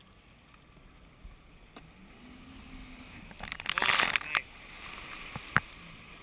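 Jet ski rocking on open sea with water sloshing and a faint engine hum; about three seconds in, a loud rush of spray lasts about a second as another jet ski throws its wake close by, followed by a few sharp knocks.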